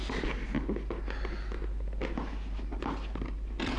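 Fingers prying and scraping at the end flap of a cardboard tablet box, with many small clicks and rustles and a sharper click near the end, over a steady low hum.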